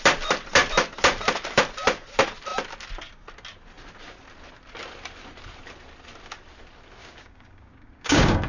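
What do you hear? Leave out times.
Toy foam-dart blasters being fired and worked.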